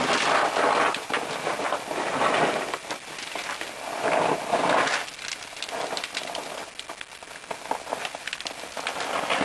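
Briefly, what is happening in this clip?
Rustling and scraping close to the microphone in irregular bursts, with fine crackling clicks, several times over.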